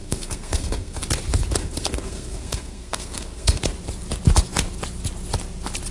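Quick, irregular slaps and taps of forearms and hands meeting in a Wing Chun lap sau drill, with louder thumps about three and a half and four and a half seconds in. A faint steady hum runs underneath.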